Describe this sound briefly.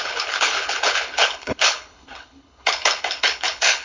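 Plastic clicking and rattling from a Bop It Extreme toy being worked by hand, its controls and spinner clicked over and over.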